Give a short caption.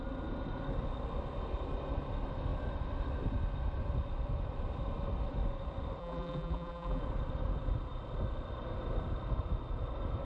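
Motorcycle running on the move, with steady road and wind noise; a deep, even rumble with a few faint steady whining tones above it.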